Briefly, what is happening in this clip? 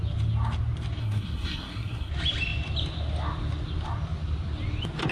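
Sharp metallic clicks and clinks of a wrench and throttle-linkage hardware (heim joint, nuts, threaded rod) being fitted and tightened, a few at a time with some brief ringing, over a steady low hum.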